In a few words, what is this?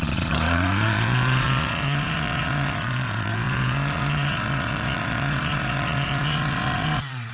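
brush cutter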